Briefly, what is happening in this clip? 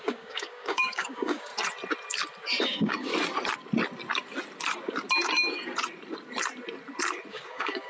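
Close-up eating sounds: chewing and lip smacks, with a metal spoon clinking against a ceramic bowl several times, a few of the clinks ringing briefly.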